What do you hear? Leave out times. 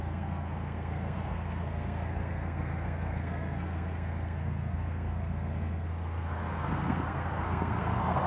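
Narrowboat's diesel engine running steadily at low revs, a constant low hum.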